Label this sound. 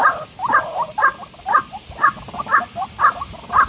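waterhen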